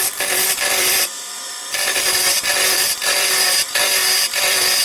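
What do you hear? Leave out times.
Hand turning chisel cutting a large hardwood blank spinning on a wood lathe: a loud, rapid rattling scrape over the steady hum of the lathe.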